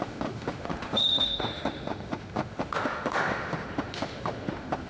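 Wrestlers' shoes tapping and scuffing on the wrestling mat in quick, irregular steps, with a short high whistle-like tone about a second in.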